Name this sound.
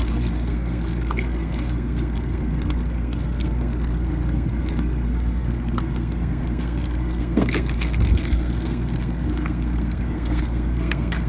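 plastic wrap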